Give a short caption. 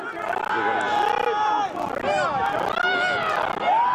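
Crowd of spectators shouting and cheering as a ball carrier breaks into the open.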